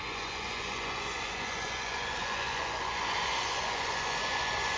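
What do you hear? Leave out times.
Turbine-powered scale model Bell 412 helicopter in flight: a steady high turbine whine over rotor and engine noise, growing steadily louder as it comes in low and close.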